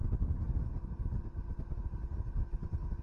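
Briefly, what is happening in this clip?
FS ALn 668 diesel railcar running at a steady speed: a constant drone from its underfloor diesel engines, with steady whining tones over the rumble of the wheels on the track.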